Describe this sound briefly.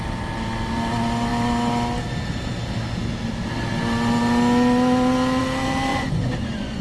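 Open-wheel single-seater race car's engine heard from the cockpit at high revs, its note climbing steadily as the car accelerates and breaking off at each lift and gear change.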